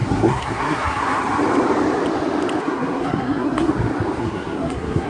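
Street traffic noise from a motor vehicle passing nearby, swelling about one and a half seconds in and staying steady, over a low rumble of wind on the microphone.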